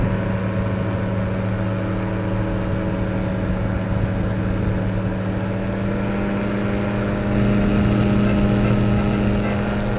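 Powered parachute engine and propeller running steadily in flight, its note held level. About seven seconds in it grows louder as the throttle is opened a little.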